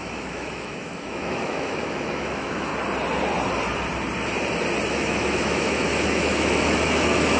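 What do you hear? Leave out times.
Scania heavy truck hauling a crane on a low-bed trailer, its diesel engine running as it climbs toward the listener.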